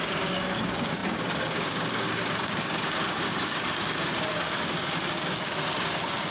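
Large farm tractor's diesel engine running steadily.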